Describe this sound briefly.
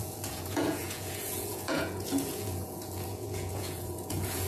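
Spatula scraping across a dosa on a hot pan as it spreads a chilli and roasted-gram paste over it, with the dosa sizzling faintly underneath.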